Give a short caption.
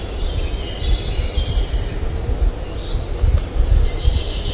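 Outdoor ambience of birds calling: several short runs of quick, high chirps that sweep downward, over a low, uneven rumble.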